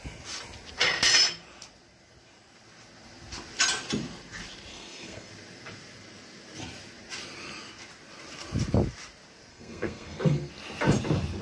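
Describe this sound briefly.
A series of separate clanks and knocks as a wire-mesh enclosure and a large waste bin's lid are handled and opened, with handling and rustling noise between the knocks.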